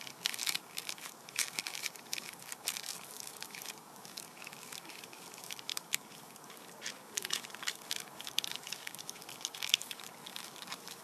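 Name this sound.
crisp packet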